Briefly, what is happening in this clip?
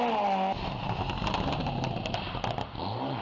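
Rally car engines accelerating hard past the roadside, the pitch climbing under load and dropping sharply at each gear change, several times over.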